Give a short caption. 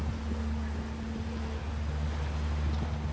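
Motorboat engine running at low speed, a steady low hum.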